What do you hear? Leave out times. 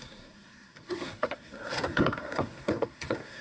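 Scattered light knocks and clicks of gear being handled in a small boat.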